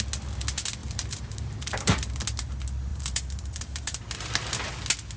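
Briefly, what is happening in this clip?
Wood fire crackling, with rapid irregular pops and snaps. A low rumble rises and falls underneath.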